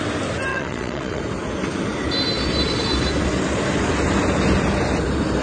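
Steady rush of wind on the microphone and road traffic rumble, growing louder after a couple of seconds, with a brief car horn toot about two and a half seconds in.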